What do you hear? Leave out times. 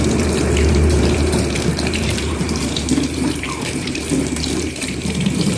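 Kitchen tap running steadily into a stainless steel sink, the water splashing over hands being washed under the stream.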